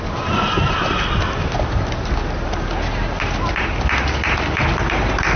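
Horse's hoofbeats at a trot on arena footing: sharp, even strikes about three a second, starting a little past the middle. A faint voice is heard earlier.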